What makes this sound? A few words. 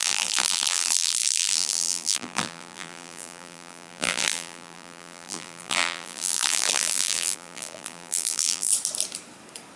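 plastic film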